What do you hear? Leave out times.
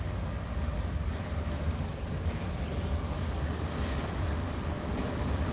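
EP1M electric locomotive and its passenger coaches rolling past slowly on arrival at a station, with a steady rumble of wheels on rail.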